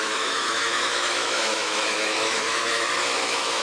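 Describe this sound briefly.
Electric motor of a Black & Decker string trimmer, mounted on a homemade wheeled mini-mower deck, running steadily at full speed with a slightly wavering whine as its spinning line cuts through grass and weeds.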